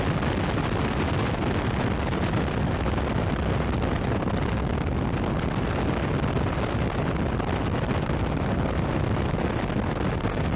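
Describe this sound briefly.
Steady wind rush on the microphone over the drone of an aircraft engine in flight, heard from the camera aircraft.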